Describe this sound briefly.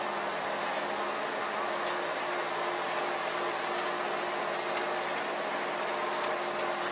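A compost turner runs steadily while it churns and throws organic compost, making an even mechanical din.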